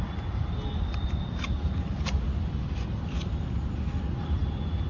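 A hoof pick scraping and brushing packed dirt out of a horse's hoof, a few short scrapes around the middle, over a steady low rumble.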